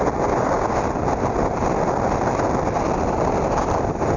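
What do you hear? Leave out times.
Motorcycle riding along a concrete road: a steady, dense rumble of engine, tyres and rushing air, with no clear engine note standing out.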